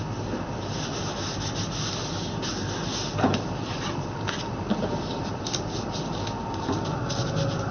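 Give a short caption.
Hands rubbing and pressing down paper card stock, with paper sliding and rustling in short scratchy strokes.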